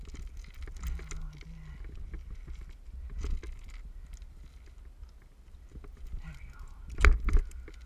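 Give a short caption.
Climbing protection (metal cams, nuts and carabiners on slings) clinking and scraping against granite as a lead climber works a piece into a crack, with a steady wind rumble on the microphone.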